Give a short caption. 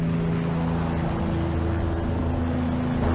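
Helicopter rotor and turbine noise heard from on board and on the rescue hoist.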